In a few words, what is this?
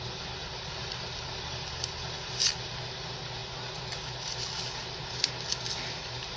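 knife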